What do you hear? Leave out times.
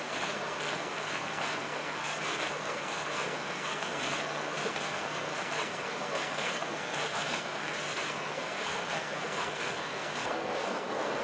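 Steam and boiling water venting from the fumaroles and hot springs of a volcanic thermal field: a steady rushing hiss.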